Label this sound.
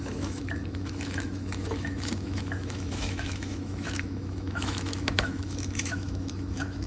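food handling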